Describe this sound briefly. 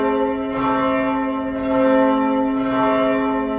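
Church bells ringing, heard from inside the church.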